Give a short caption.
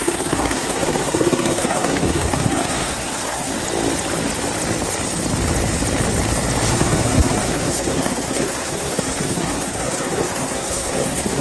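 Mi-17 helicopter running steadily on the ground, its twin turbine engines whining and the rotor throbbing.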